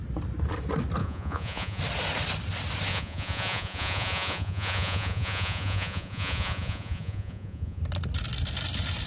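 Rustling and crunching of a plastic bag of unhusked rice grains being handled as the grains are scooped out, in uneven bursts over a low steady hum.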